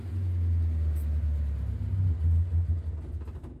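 1968 Morris Minor 1000's 1098 cc A-series four-cylinder engine idling steadily with the choke pushed in, a low even drone that sounds well enough. It fades away near the end.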